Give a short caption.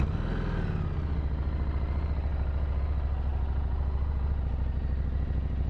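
Harley-Davidson Street 750's liquid-cooled V-twin running at a steady idle.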